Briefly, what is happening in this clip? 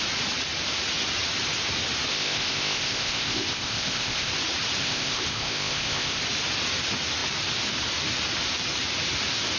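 Rain falling steadily, an even, unbroken rush of rainfall with no thunder or distinct drops standing out.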